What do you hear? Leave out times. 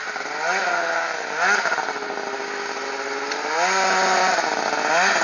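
Snowmobile engine revving over and over, its pitch rising and falling as the sled runs across the snow.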